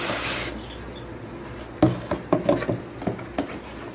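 Hands rummaging in a cardboard shipping box: a short rustling scrape at first, then from about halfway through a run of irregular light knocks and taps as the packaging inside is handled.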